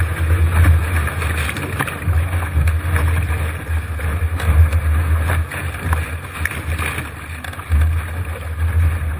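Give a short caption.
Wind buffeting the deck-mounted microphone in uneven gusts, over a steady rush and spray of water along the hull of a Laser sailing dinghy driven hard in strong wind.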